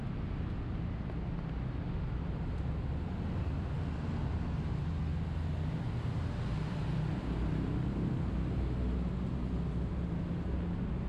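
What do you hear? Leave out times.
Steady road traffic noise.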